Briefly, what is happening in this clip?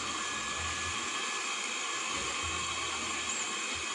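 Countertop electric blender running steadily, mixing a shake.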